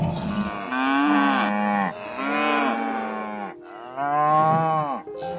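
Domestic cattle mooing: about four long moos one after another, each rising and then falling in pitch.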